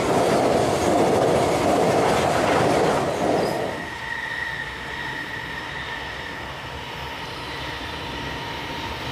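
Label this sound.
freight train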